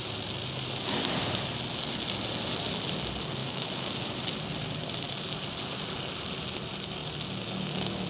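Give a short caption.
Sasuke MIG-200 Pro mini MIG welder's arc crackling and sizzling steadily as a bead is run on thin steel box section.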